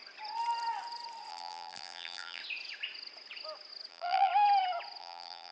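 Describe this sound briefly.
An owl calling several times with short, arched, hoot-like notes.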